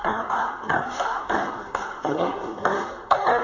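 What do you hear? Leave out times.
Table tennis rally.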